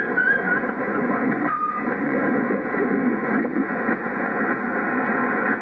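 Yaesu HF transceiver's speaker receiving single sideband: steady band noise and hiss, cut off above the voice range, with faint garbled voices under it. A wavering heterodyne whistle sounds in the first second, and a short steady tone about two seconds in.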